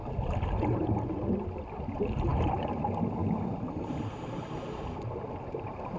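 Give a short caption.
Scuba regulator breathing underwater, heard through the camera housing.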